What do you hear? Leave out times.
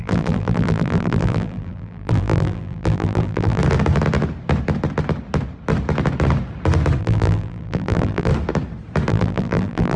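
Aerial fireworks display: a dense, continuous barrage of shell bursts and crackling bangs over a low rumble.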